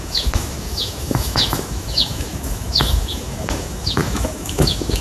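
A bird chirping faintly and repeatedly, short slightly falling high notes about every half second to second, with a few sharp clicks standing out above them.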